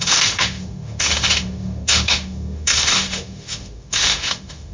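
Long-handled garden tool scraping and chopping through dry soil and dead weeds, five strokes about a second apart.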